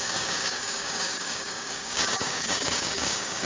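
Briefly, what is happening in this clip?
Electric welding arc crackling and hissing as square steel tubes are welded together.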